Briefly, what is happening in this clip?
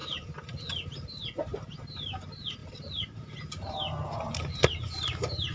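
Chickens calling.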